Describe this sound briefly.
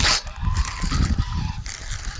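Birds chirping and trilling faintly.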